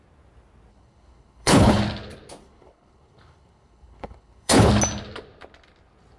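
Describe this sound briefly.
Six rifle shots from an HK MR223 in 5.56/.223, fired in two groups of three with a pause between, each a sharp crack with a ringing echo off the range. The last three are fired through a Brügger & Thomet Rotex V suppressor.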